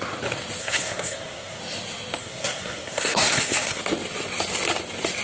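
Crumpled paper crinkling and rustling as a cat paws at it inside a cardboard box, with a few sharp taps and scrapes. The loudest comes a little past halfway, and a smaller one just before the end.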